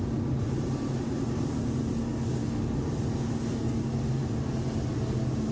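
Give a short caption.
Speedboat engine running steadily at speed, a loud continuous drone over an even rushing noise.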